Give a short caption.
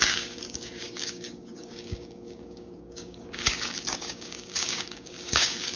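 Dry, papery outer skin being peeled and rubbed off whole heads of garlic by hand, in irregular short rustles and tearing sounds.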